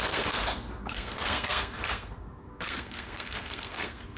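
Plastic packaging rustling and crinkling as it is handled, in several short spells of crackling.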